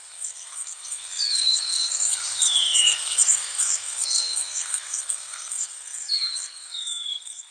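Outdoor nature ambience. Birds give about half a dozen short, falling whistled calls over a fast, steady high chirping of insects and a soft hiss.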